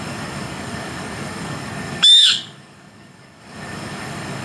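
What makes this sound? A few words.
parakeet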